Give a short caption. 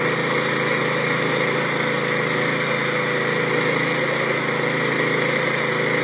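Small single-cylinder gasoline engine driving a wakeboard cable winch, running steadily.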